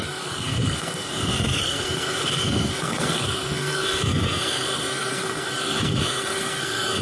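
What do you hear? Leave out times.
Electric hand mixer running steadily, its twin beaters whipping cream and condensed milk, a steady motor whine with irregular low thuds as the beaters churn the thick cream.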